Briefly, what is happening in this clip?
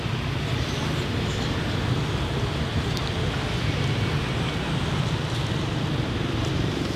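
Steady street traffic noise: a constant low rumble under an even hiss.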